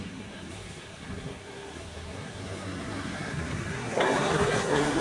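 1986 Chevy C20 pickup's engine running at idle, a steady low hum. About four seconds in, a louder, broader noise joins it and carries on.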